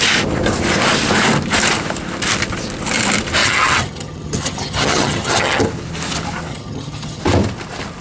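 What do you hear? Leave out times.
Plastic wrapping crinkling and cardboard packaging scraping and rustling as a heavy boxed stove is unpacked, with irregular handling knocks.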